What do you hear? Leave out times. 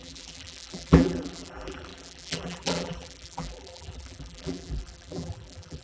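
Steady sizzle of food frying in a pan.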